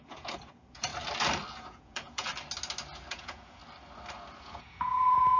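Samsung VT-1270C VCR's cassette loading mechanism taking in a VHS-size cassette pushed into the front slot: clicks, a clunk about one and a half seconds in, then a run of fast mechanical ticks as it loads and threads. About five seconds in a steady high tone starts suddenly and holds.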